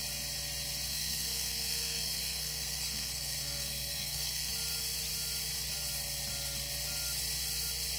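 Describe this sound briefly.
Diesel engines of heavy piling machinery running steadily, with a strong hiss and no hammer blows, and a faint, evenly repeating beep.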